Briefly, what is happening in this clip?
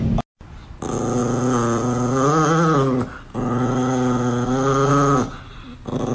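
Chihuahua growling in long, drawn-out growls with short breaks between them.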